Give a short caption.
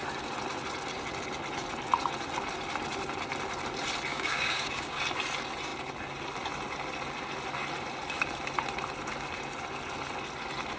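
Ground meat and diced tomatoes frying in a pot, stirred with wooden chopsticks: a steady sizzle with sharp clicks now and then as the chopsticks knock against the pot.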